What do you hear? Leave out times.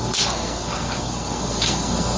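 Hatching eggs being set one by one into the plastic egg racks of an Rcom Maru Max 200 incubator.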